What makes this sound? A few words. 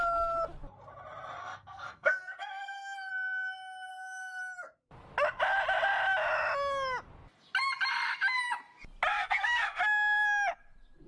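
rooster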